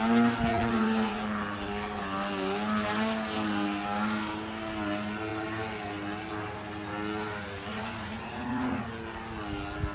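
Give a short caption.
Electric motor and propeller of a small foam 3D RC plane (Twisted Hobbys Crack Yak) whining as it hovers and manoeuvres. The pitch rises and falls over and over with the throttle, over a thin steady high whine.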